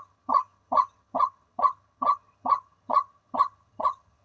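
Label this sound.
waterhen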